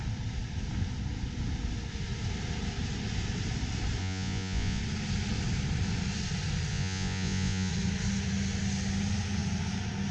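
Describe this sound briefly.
Versatile 550 Delta Track tractor's 15-litre Cummins diesel running under heavy load while pulling a 14-bottom moldboard plow, over a steady hiss.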